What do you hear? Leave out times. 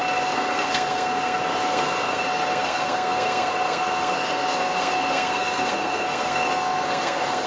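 Steady cab noise of an EMD SD40-2 diesel-electric locomotive working under load, its 16-cylinder two-stroke engine running with a steady high whine over it and a few faint clicks.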